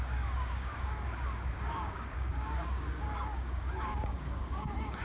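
A flock of birds calling: many short, rising-and-falling calls overlapping one another, faint, over a low rumble. A brief click sounds near the end.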